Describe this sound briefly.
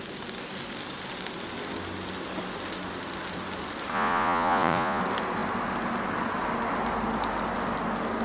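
Eggs and ham sizzling on a flat steel griddle, a steady frying hiss. A few sharp knocks cut through it.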